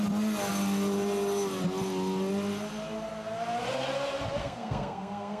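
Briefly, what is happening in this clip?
A Ferrari F430's V8 engine revving hard up a hill-climb course, its pitch rising and dropping as it shifts gears.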